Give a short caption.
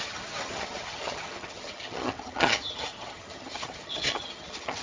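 Light handling sounds: a few sharp clicks and taps of metal on a plastic tray, and a paper towel rubbing with short squeaks over the threaded studs of a lathe chuck, wiping off excess threadlocker.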